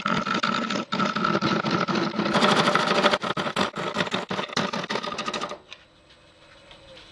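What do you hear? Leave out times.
Turning gouge cutting a spinning applewood blank on a wood lathe.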